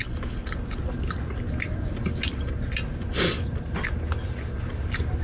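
Close-up chewing and wet mouth sounds of a person eating cooked diamond squid: short clicks a few times a second, with one longer, louder sound a little past the middle.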